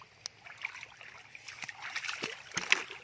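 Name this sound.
wading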